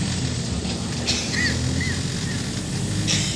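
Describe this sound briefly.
Wright StreetLite Max Micro-Hybrid single-deck bus heard from inside the saloon, its diesel engine and automatic gearbox pulling away.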